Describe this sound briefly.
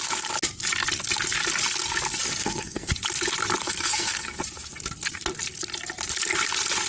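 Dry dirt crumbled and broken by hand, chunks snapped off a slab and crushed, with crumbs and powder falling into a bucket: a dense, continuous crackle with many small snaps.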